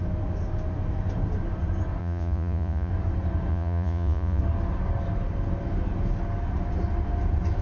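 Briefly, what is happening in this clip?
Running noise heard inside the passenger cabin of an Alstom Citadis Dualis tram-train under way: a steady low rumble of wheels on rail.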